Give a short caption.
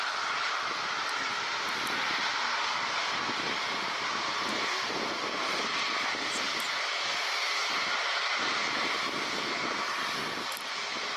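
Jet engines of an Airbus A340-600, its four turbofans, running as the airliner rolls out on the runway after landing and slows onto the taxiway. The noise is steady, with a whine that wavers slightly in pitch.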